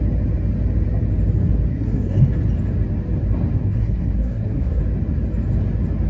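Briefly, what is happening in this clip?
Passenger train running at speed, heard from inside the carriage: a steady low rumble of the wheels on the rails and the carriage.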